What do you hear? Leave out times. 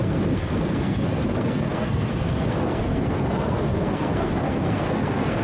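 Sea surf washing and breaking against rocks, a steady rushing noise, with wind buffeting the microphone.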